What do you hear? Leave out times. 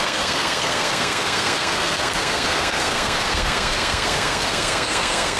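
Steady rain falling in an even hiss of many small drops.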